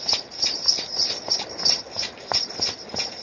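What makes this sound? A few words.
ankle bells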